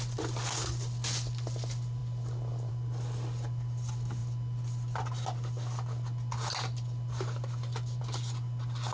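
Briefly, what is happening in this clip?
A 2023 Leaf Ultimate Hockey box being unwrapped and opened by hand: scattered crinkles, clicks and scrapes from the shrink-wrap, the cardboard box and a clear plastic card case. A steady low hum runs underneath.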